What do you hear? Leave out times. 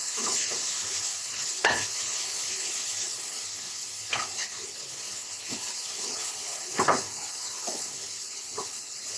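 Cauliflower and pea filling sizzling steadily in oil in a non-stick frying pan while a spatula stirs it.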